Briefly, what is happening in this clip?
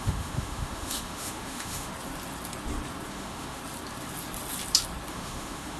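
A person eating roasted chicken with her fingers: quiet chewing and wet mouth sounds, with a few short, sharp smacking clicks.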